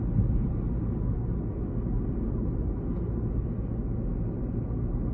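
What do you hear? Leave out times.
Steady low rumble of a car driving on a highway: road and wind noise.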